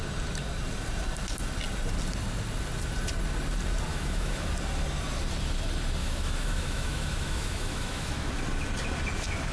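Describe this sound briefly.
Steady low rumble of outdoor background noise, with a faint steady high hum and a few small clicks.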